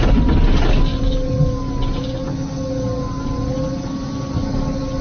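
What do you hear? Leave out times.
Liebherr 904 wheeled excavator heard from inside the cab: a steady engine and hydraulic whine, with the bucket scraping and knocking against rock.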